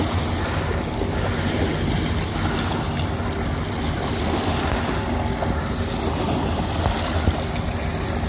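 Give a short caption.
Small waves lapping on a pebble lakeshore, a steady faint wash with a few light splashes.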